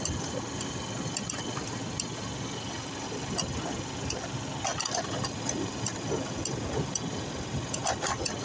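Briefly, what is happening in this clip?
Vehicle engine running steadily while driving over a dirt road, with scattered rattles and clicks from the ride.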